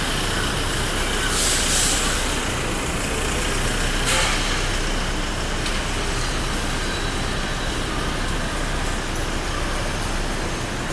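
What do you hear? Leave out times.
Street traffic noise with a truck's engine rumbling steadily.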